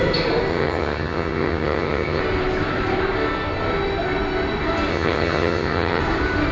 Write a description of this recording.
In the subway station platform, Crowd, Voice message broadcasting station, Binaural recording, Zoom H6+ Soundman OKM II